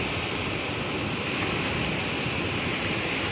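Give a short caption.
Small surf waves washing over shallow water, with wind blowing on the microphone, making a steady rushing noise.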